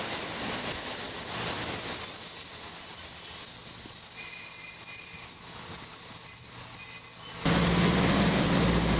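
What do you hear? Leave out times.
Passenger train running, heard from inside the carriage: steady rolling noise.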